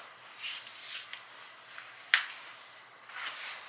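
Soft rustling of clothing and handling noises, with one sharp click about two and a half seconds in.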